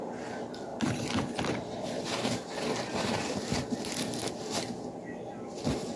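Plastic piping bag crinkling and rustling as it is squeezed and handled, with one sharper crackle about five and a half seconds in.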